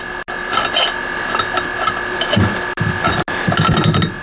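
Scattered metal clicks and light knocks of a valve spring compressor and valve spring being pushed into the valve chamber of a small-engine block and locked over the valve, with a busier run of knocks about four seconds in.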